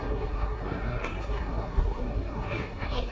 Poznan, Piatkowo, Sobieskiego housing complex - kindergarten
kids going crazy on a kindergarten playground. (roland r-07)